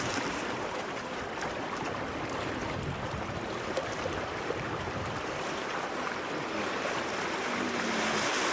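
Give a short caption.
Steady rush and wash of water along the hull of a steam boat under way.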